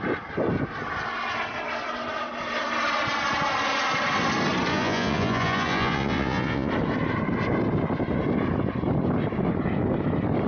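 Radio-controlled Viper jet model flying past. Its engine rush swells as it comes closer and stays loud, with a sweeping tone that dips and rises again as it goes by.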